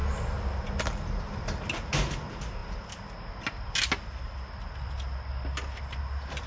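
End-cutting nippers gripping and rolling old finish nails out through the back of a length of door trim, with several sharp clicks and snaps, the loudest about three and a half seconds in, over a steady low rumble.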